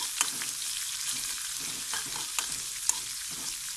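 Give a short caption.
Sliced shallots and mustard seeds frying in hot coconut oil in an aluminium kadai, the tempering for sambar: a steady sizzle with frequent sharp clicks as a steel spoon stirs them. The sizzle is loudest as the onions first hit the oil and slowly eases as they cook.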